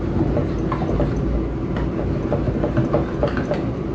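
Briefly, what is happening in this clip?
Metal spoons stirring curd in small ceramic bowls, with frequent light clinks and taps of spoon against bowl, over a faint steady hum.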